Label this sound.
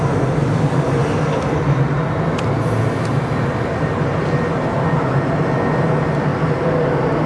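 jet airliner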